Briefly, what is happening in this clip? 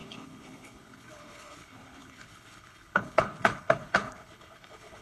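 Raw egg sizzling quietly in a hot non-stick saute pan of fried rice.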